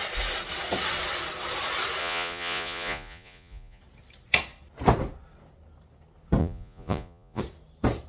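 A rushing, rustling noise for about three seconds, then about seven short soft thumps, unevenly spaced, as pillows and bedding are patted and plumped on a bed.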